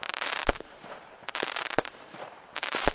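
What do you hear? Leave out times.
Piromax Panzer, a 36-shot 20 mm consumer fireworks cake, firing.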